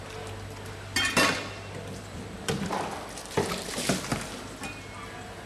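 Water splashed from a plastic scoop over a whole mahi-mahi on a plastic cutting board, with several sharp knocks and clatters as the fish and scoop are handled, over a steady low hum.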